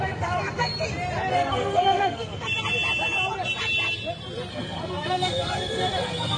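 A crowd of people shouting and talking over one another, with street traffic behind them. A steady high tone joins in a little past the middle.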